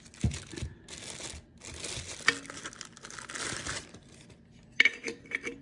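Handling noise from a ceramic wax warmer and its dish being moved about: scratchy rustling for a few seconds, with several sharp knocks, the loudest about five seconds in as the dish is set into the side of the warmer.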